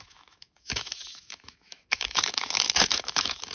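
Trading card pack wrapper being torn open and crinkled by hand: a short rustle about a second in, then continuous crackling and tearing from about two seconds in.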